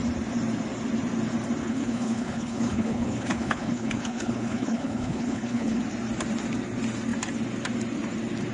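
Pickup truck engine idling with a steady low hum, while plastic wiring-harness connectors give scattered light clicks as they are handled.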